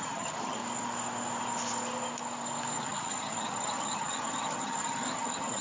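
A faint, steady chorus of crickets trilling on a high, even note, over a low steady hum. There is a single small click about two seconds in.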